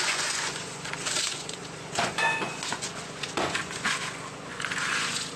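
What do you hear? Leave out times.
Cremated animal bone fragments being crushed by hand in a bowl.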